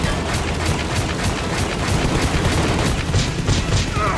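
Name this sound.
gunfire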